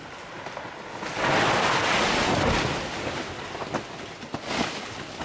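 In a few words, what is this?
knocking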